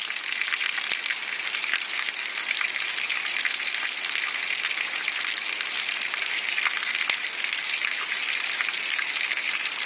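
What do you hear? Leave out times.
Steady rush of water, with many fine ticks running through it.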